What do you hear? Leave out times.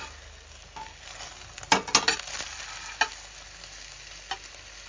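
Rolled omelette sizzling in oil in a nonstick frying pan, with the metal spatula scraping and tapping against the pan.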